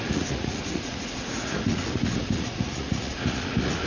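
Marker pen writing on a whiteboard: a faint series of short strokes and taps as a word is written out.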